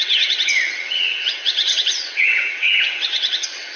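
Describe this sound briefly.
Several songbirds singing and calling together: overlapping high whistles that slide down in pitch, short chirps and rapid trills, over a steady background hiss.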